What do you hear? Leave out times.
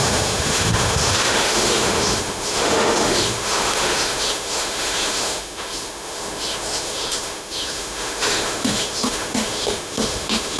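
A hand smearing and patting wet pepper paste over flat dough on a floured tabletop.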